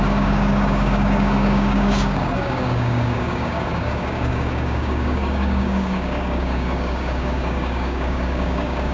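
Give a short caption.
Boat-lifting crane truck's engine running steadily under load while it hoists.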